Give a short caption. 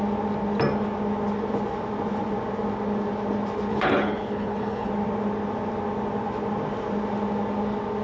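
Scattered sharp metal taps and clinks, a dozen or so at uneven intervals, as a hand tool strikes and handles steel parts clamped in a bench vise. A steady electrical hum runs underneath.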